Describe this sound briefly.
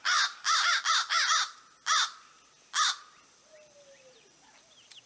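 American crow cawing.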